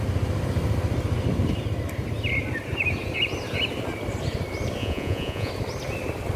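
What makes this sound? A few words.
traffic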